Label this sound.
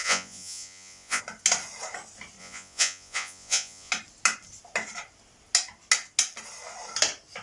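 stirring spoon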